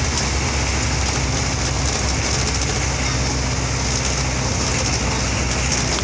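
Steady engine drone and road noise heard from inside a moving vehicle's cab, with most of the energy in a low rumble.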